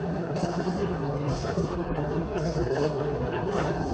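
7¼-inch gauge live-steam model of an SNCB Type 5 locomotive running along its track, with hissy exhaust puffs about once a second over the rumble of its wheels on the rails.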